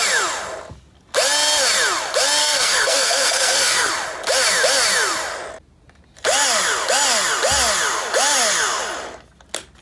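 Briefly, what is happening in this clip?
Makita 6270D 12 V cordless drill-driver running with an empty chuck in six separate runs. Its motor whine rises as the trigger is squeezed and falls away on release.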